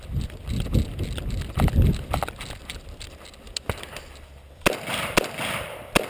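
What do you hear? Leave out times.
Knight's Armament SR-15 5.56 mm rifle fired in several strings of quick, sharp shots.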